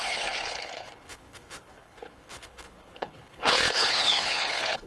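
Bosch half-inch cordless electric impact wrench hammering on a wheel lug bolt to loosen it, with a falling whine. It runs in two bursts: one that dies away about a second in and another of about a second and a half near the end.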